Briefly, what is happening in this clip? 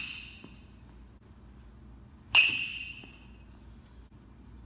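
Metal baseball bat hitting pitched balls.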